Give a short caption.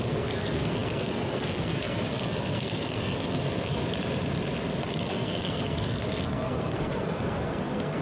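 Steady rushing water of a hill stream.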